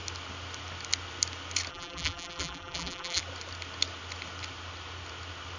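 Newborn Bengal kittens suckling at their mother: faint, irregular little wet clicks and smacks, about eight of them between a half and three and a half seconds in, over a steady low hum and hiss.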